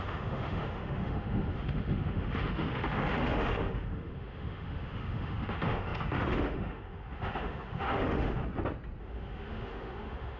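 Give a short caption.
Plow truck driving over a snow-covered road: a steady low engine and road rumble.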